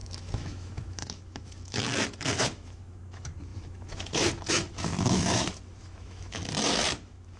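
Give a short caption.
Foil-faced material being ripped and pulled away by hand from the metal collar of an insulated duct supply box, in four bursts of tearing and crinkling.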